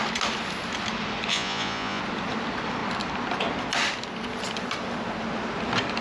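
A few sharp, separate clicks and snaps of hard plastic, the loudest about three and a half seconds in. They come as cable ties are worked through a plastic front grille to fix a perforated metal radiator guard.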